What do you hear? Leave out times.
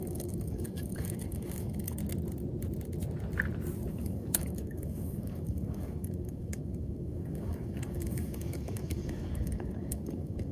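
Twig kindling burning in a small portable steel fire box: sparse crackles and pops over a low steady background.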